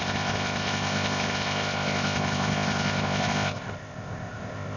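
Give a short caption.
Farmall tractor engine working hard under load while pulling a weight-transfer sled, holding a steady note that sags slightly in pitch as the sled bears down.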